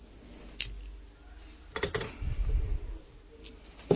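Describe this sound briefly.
Sharp metal clicks and knocks from parts of a small cast-metal bead lathe being handled and adjusted by hand, with the lathe switched off.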